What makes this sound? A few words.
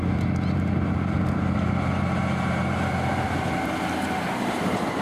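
road train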